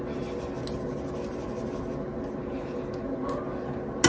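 Thick ube corn pudding being spread in an aluminium foil tray: soft scraping and rubbing, with one sharp tap about four seconds in.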